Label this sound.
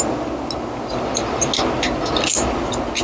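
camera parts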